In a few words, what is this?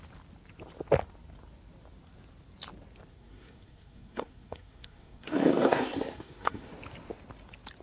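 slurping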